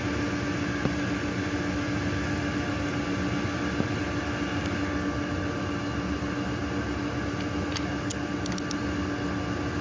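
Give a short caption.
Steady mechanical hum of a running fan-like machine with a constant low tone, and a few faint, scattered clicks.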